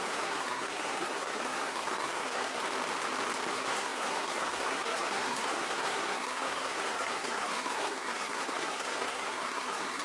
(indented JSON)
{
  "title": "workum, het zool: marina, berth h - the city, the country & me: thunderstorm",
  "date": "2011-07-01 00:52:00",
  "description": "short thunderstorm with heavy rain\nthe city, the country & me: july 1, 2011",
  "latitude": "52.97",
  "longitude": "5.42",
  "altitude": "1",
  "timezone": "Europe/Amsterdam"
}